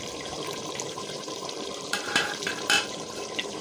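Lobia dal simmering in an open metal cooking pot, a steady soft bubbling. A few sharp clicks come about two to three seconds in.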